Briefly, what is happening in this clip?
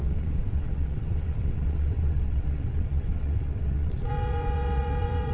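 Steady road and engine rumble heard inside a moving car's cabin, with a vehicle horn sounding several times.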